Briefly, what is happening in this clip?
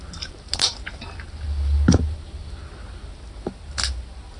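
A person eating seafood boil with her hands.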